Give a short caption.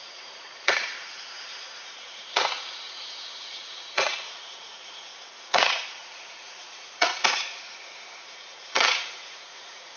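Consumer multi-shot firework cake firing one shot after another.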